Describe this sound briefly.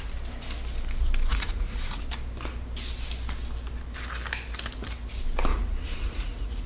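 Baseball trading cards being handled and laid down on a table.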